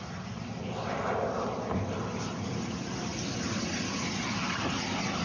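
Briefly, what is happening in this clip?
Jet engines of a homebuilt go-kart running with a steady rushing noise.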